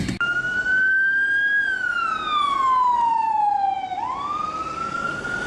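Police car siren wailing: one slow cycle in which the pitch falls steadily for a couple of seconds and then climbs back up. It is preceded by a brief burst of noise in the first half-second.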